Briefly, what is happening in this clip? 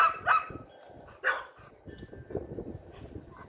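German Shepherd dogs barking in play, in quick runs of several short barks and yips broken by a few pauses.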